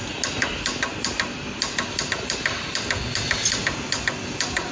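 Laser panel-repair machine clicking as it works: sharp, unevenly spaced clicks, about four a second.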